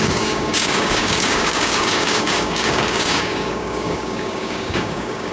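Reef aquarium's water circulation: a steady low pump hum under rushing water noise, which grows louder for a couple of seconds about half a second in.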